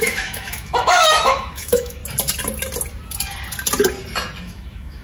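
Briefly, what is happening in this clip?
Chickens clucking in short calls.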